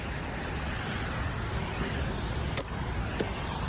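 Steady rumble of road traffic, with two sharp clicks about half a second apart near the end.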